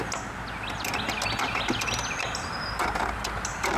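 Irregular clicks and crackles over a light hiss from an old Silvertone tube clock radio as it is handled and tried.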